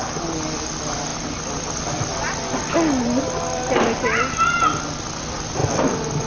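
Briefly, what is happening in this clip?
Small children's voices.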